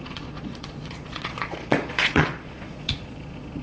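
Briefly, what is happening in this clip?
Small clicks and knocks of a plastic pill bottle being handled and cheese being cut on a cutting board.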